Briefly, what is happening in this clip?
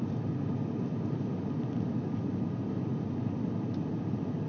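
Steady drone of an ATR 72-500's twin turboprop engines and propellers in flight, heard inside the passenger cabin. It is a low, even rumble with a faint steady hum above it.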